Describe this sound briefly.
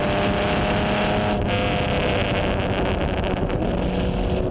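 Jaguar straight-six of a 1950s HW Alta-Jaguar racing car heard from its open cockpit. The revs rise and fall through gear changes.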